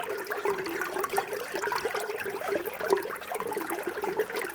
Ottange, France - Strange pipe
In an underground mine, a water stream is busting in a pipe. The microphones are buried into the pipe. As this, you can hear the inside ambience. You couldn't really hear this when walking. You have just to spot the pipes, as they often offer quaint vibes. After, you're lucky or not, as some pipes are dreary.
26 March 2016